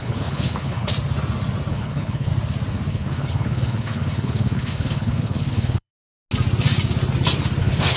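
A steady low engine-like rumble with a fast even pulse runs throughout, under scattered light crackles of dry leaves. The sound cuts out completely for about half a second just after five and a half seconds in.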